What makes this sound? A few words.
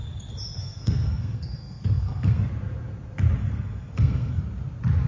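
basketball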